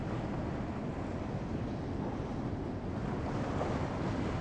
sassnitz: seebrücke - the city, the country & me: pier
crashing waves
the city, the country & me: october 5, 2010